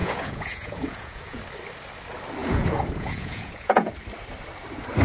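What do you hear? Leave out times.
Water splashing and surging against a boat's hull as a huge skate thrashes at the surface alongside, in several rushes.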